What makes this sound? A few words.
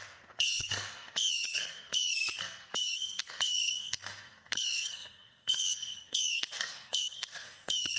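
firework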